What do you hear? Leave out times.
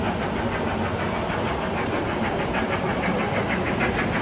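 Model steam locomotive running with a goods train on a model railway layout: a steady running noise.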